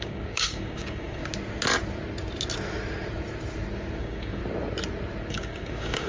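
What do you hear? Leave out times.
Sharp metallic clicks and clinks of needle-nose pliers and small pistol parts being worked on a Steyr M9-A1 frame, as the magazine-release spring is eased off its stud. About five distinct clicks.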